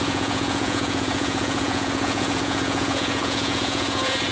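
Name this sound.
sawmill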